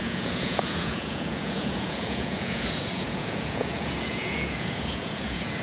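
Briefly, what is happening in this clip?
Outdoor ambience: a steady low rumble of distant road traffic.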